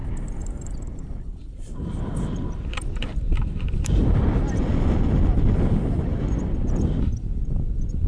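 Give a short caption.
Wind buffeting the camera microphone during a tandem paraglider flight: a loud, low rumble that swells and dips.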